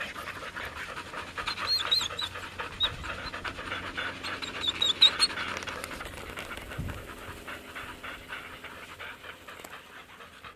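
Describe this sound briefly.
Several Samoyed sled dogs panting hard and fast together, cooling down during a rest stop on a warm day. A few brief high squeaks come through at times.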